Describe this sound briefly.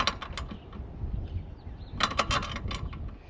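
Metal awning-mounting hardware clicking and rattling in three short bursts: bolts being slid along the van's roof-rail track.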